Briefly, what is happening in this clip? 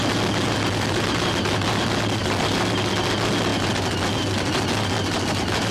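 Nostalgia nitro funny car engine cackling: running at a steady idle through its open zoomie headers, with no revving.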